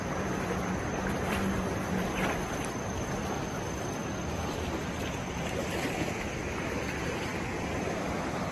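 Shallow rocky creek flowing over riffles: a faint, steady rush of water.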